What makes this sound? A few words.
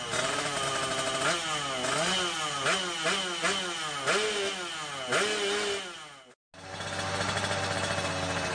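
motorcycle exhaust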